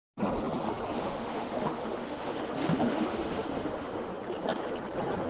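Small sea waves washing in among shoreline rocks, a steady rush and splash of water that starts a moment in.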